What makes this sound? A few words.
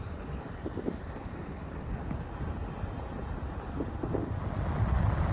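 car road noise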